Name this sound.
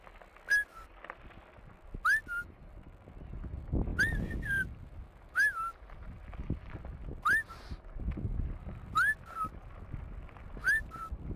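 whistle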